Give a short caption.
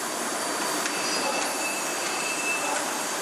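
Forge shop machinery working hot steel.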